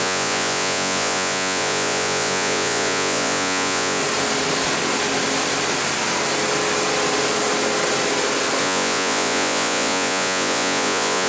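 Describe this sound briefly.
Industrial machinery running steadily: a continuous, even mechanical noise with a high-pitched whine over it.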